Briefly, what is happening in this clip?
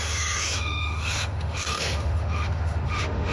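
Small electric RC rock crawler's motor and gears whining as it climbs over rocks, over a low steady rumble.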